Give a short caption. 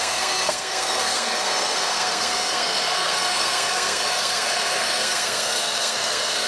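Skil 10-inch 15-amp sliding miter saw running at full speed with a steady motor whine, its blade cutting into a wide oak board.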